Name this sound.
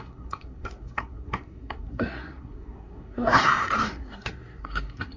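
clicks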